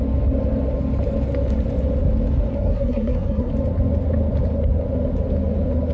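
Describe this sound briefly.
Car moving slowly, its engine and tyre rumble heard from inside the cabin.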